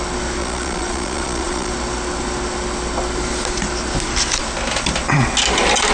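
Power Mac G5 running with a steady fan hum as it boots, a steady tone in it stopping about three and a half seconds in. A few clicks and knocks follow near the end.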